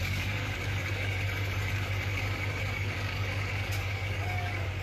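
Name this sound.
backhoe loader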